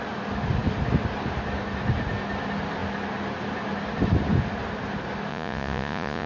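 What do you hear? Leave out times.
Marker pen writing on a whiteboard, with soft irregular taps and strokes and a few short high squeaks, over a steady hum.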